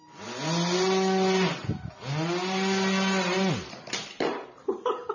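Small electric motor spinning a propeller on a homemade RC car, whining up to speed and back down twice with a rush of air, each run about a second and a half. Near the end come a string of irregular clicks and knocks.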